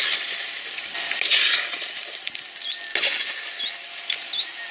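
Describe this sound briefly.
Shotguns firing at driven partridges.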